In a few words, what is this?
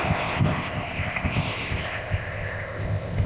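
seaplane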